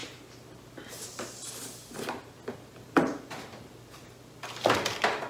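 Scattered knocks and clicks of handling as a plastic fuel can is picked up and its pour spout fitted, the sharpest knock about two and a half seconds in and two more close together near the end, over a faint steady low hum.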